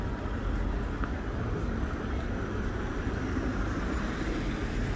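Steady city street noise: a continuous low rumble of traffic under an even hiss, with no single event standing out.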